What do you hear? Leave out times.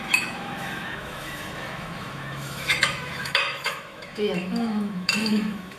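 Metal forks clinking and scraping against glass bowls and a glass serving platter as instant ramen noodles are eaten, in scattered sharp clicks.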